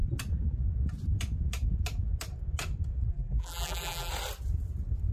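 Hand tools clicking and tapping on metal at an old car's front wheel, a run of sharp irregular clicks about three a second. About three and a half seconds in comes a hiss lasting about a second.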